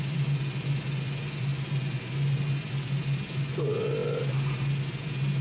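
A steady low hum of room noise, with a short hesitant "uh" from a boy's voice about four seconds in.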